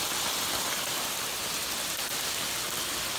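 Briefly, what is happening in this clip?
Heavy rain falling steadily, a constant even hiss with a few faint ticks of drops scattered through it.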